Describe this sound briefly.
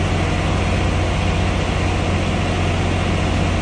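30 kW generator running steadily under load during a load bank test, a constant low engine hum, together with the even rush of the load bank's cooling fans.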